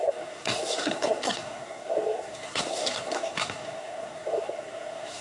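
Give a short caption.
Pokémon trading cards being handled and flipped through, giving irregular sharp flicks and snaps as the cards slide over one another, over a faint steady hum.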